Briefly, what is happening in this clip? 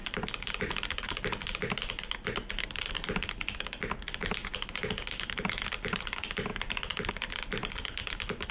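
Continuous fast typing on a MODE Eighty mechanical keyboard with lubed Lil' Tykes switches, an aluminium plate and GMK keycaps: a steady, dense stream of keystroke clacks that never pauses.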